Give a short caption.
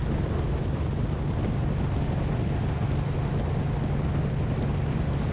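Suzuki M109R's V-twin engine running at a steady highway cruise, its pitch holding even, with wind rushing over the microphone.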